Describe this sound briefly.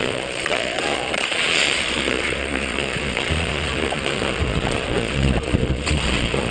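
Ice hockey skates scraping and carving on the ice, heard up close from a helmet-mounted camera.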